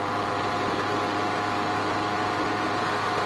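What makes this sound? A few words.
small engine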